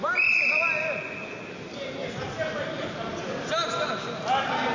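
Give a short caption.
Men shouting and calling out in a large sports hall, several voices overlapping.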